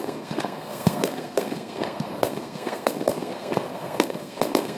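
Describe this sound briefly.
Consumer firework cake (battery) firing a long, rapid sequence of shots.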